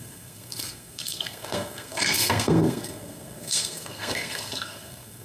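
Kitchen scissors and a cleaver being handled on a plastic cutting board: scattered clicks and knocks, with a louder scrape about two and a half seconds in.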